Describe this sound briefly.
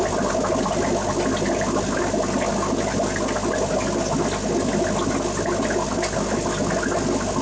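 Aquarium water circulating: a steady wash of splashing, bubbling water with a low hum under it.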